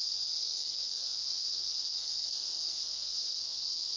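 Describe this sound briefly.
Steady chorus of summer insects, a continuous shrill buzz.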